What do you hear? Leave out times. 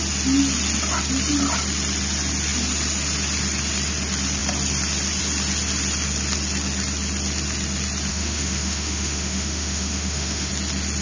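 Vegetables sizzling as they stir-fry in a nonstick pan, a steady bright hiss over a low hum.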